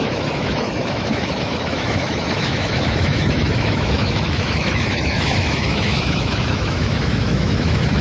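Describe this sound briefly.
Cyclone wind buffeting the microphone over storm surf breaking on a rock seawall, with vehicles driving through water on the flooded coastal road.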